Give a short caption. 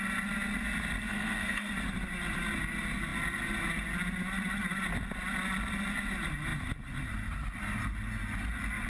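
Rotax Max 125cc two-stroke kart engine heard onboard at racing speed. Its pitch rises and falls over and over as the kart accelerates and lifts off for corners.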